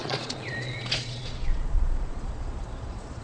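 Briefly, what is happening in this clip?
A single shot from a PCP air rifle, the FX Impact Mk2: a sharp crack with a short fading tail.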